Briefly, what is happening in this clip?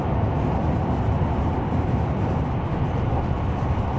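Steady running noise of a passenger train, heard from inside the carriage.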